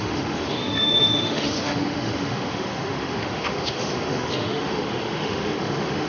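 Birds calling in the background: a short high whistle about a second in and several quick, high rising-and-falling chirps around the middle, over a steady outdoor hiss.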